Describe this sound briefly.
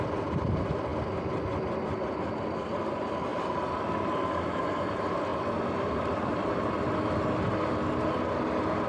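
Sur-Ron X electric dirt bike under way.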